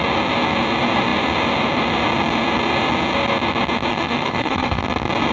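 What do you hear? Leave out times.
Electric guitar played through effects pedals as a dense, steady wall of distorted noise.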